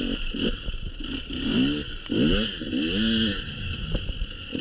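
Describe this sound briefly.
Dirt bike engines revving hard and falling back again and again.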